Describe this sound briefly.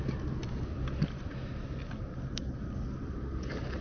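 Steady low rumble of wind buffeting the camera microphone, with a few sharp knocks of footsteps and handling on rock.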